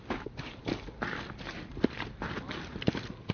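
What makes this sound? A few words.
footsteps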